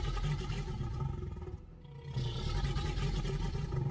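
Two long dinosaur roars, given as the Triceratops's call, the second beginning about two seconds in.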